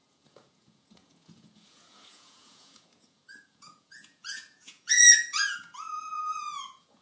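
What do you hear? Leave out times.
A husky puppy calling: about four short high yips.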